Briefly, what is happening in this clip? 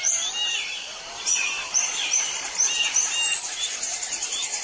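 Forest birds singing, many short chirps and whistles overlapping.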